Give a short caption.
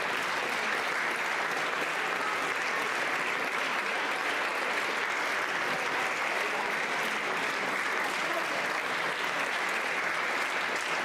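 Large concert-hall audience applauding steadily, a dense, even clapping that does not let up.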